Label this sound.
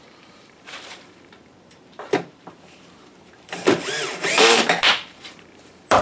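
electric screwdriver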